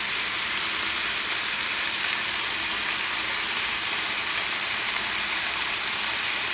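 Leftover rotisserie chicken pieces frying in a stainless steel sauté pan, a steady even sizzle, with soy sauce just added.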